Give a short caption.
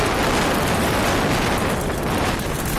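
Off-road jeep driving over a muddy dirt track: loud engine and rolling noise with heavy wind buffeting on the microphone, broken by frequent short knocks.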